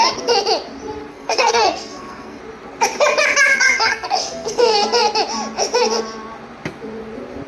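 A toddler laughing in four bursts, each about a second long, with short pauses between them.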